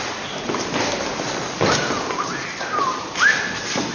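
A person whistling a short wavering tune of sliding notes, starting about halfway through and ending on a quick rising note, the loudest sound here. Underneath are the footsteps and shuffling of several people walking around.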